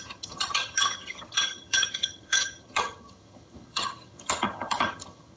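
A spoon clinking against a glass bowl while stirring beaten egg. It makes a string of sharp, ringing clinks, irregular at two or three a second, with a short pause a little past halfway.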